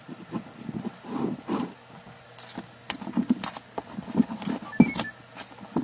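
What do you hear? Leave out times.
Scattered light knocks and clicks at irregular intervals: handling noise of spark plugs, a ring magnet and wire being set on a wooden board.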